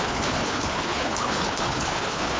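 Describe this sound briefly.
Rain falling steadily: a dense, even hiss of drops with scattered sharper drop ticks.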